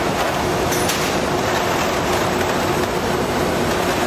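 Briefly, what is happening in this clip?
Steady machinery din of a robotic layer depalletizing cell, with conveyors and industrial robot arms running, a rattling clatter and a faint steady hum tone.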